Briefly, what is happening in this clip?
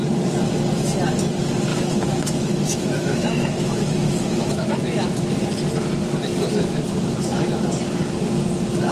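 Cabin noise of an Airbus A320-232 taxiing slowly: a steady hum from its IAE V2500 engines and air system.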